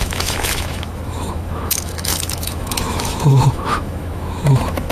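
Clothing rustling and a trouser belt being handled and undone, with a few small sharp clicks in the first couple of seconds. Two short low murmured voice sounds come about three and a half and four and three-quarter seconds in.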